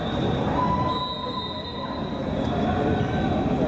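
Indistinct crowd and player chatter in a large sports hall, with several brief high-pitched squeaks over it.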